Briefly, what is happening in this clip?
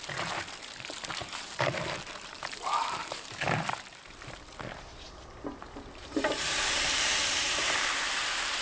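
Gloved hands squelching as they knead duck pieces and onions into a thick gochujang marinade.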